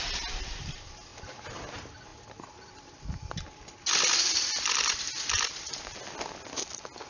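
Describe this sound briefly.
Concrete shovelled down a metal chute into a foundation in two pours.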